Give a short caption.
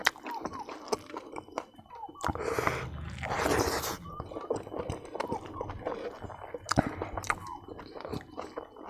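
Close-miked chewing and lip smacking of a man eating rice and roasted pork fat by hand, with many small wet clicks.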